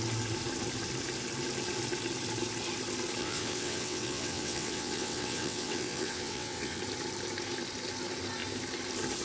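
Chicken pieces frying in oil and their marinade juices in a pot, a steady sizzling hiss with a faint low hum underneath.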